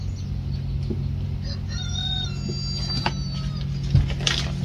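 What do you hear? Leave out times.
A steady low hum.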